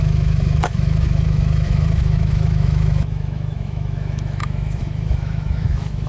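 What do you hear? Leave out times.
A car engine runs with a low, steady rumble as the tyre rolls slowly over objects.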